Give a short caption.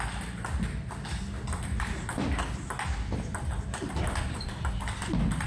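Table tennis rally: the celluloid-type ball clicking off the bats and the table in a quick, steady rhythm during close-to-table blocking, one bat faced with Dr. Neubauer ABS 3 frictionless anti-spin rubber.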